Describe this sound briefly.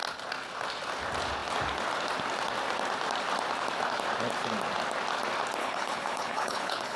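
Congregation applauding.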